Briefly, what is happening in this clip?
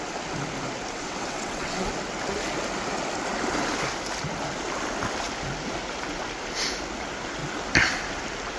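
Steady rush of a shallow river running over riffles and around a wading angler's legs, with a few brief louder splashes.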